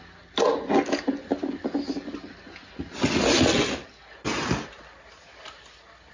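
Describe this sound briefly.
Reacher-grabber tool clamping small plastic toy trash bins, lifting them and tipping them out into a plastic wastebasket: an irregular run of sharp plastic clacks and thunks, with short rattles of the contents sliding out, separated by pauses.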